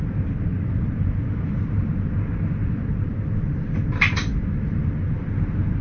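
Steady low rumble of a Wynental- und Suhrentalbahn ABe 4/12 'Saphir' railcar running along the line, heard from the driver's cab. About four seconds in, a short sharp double click.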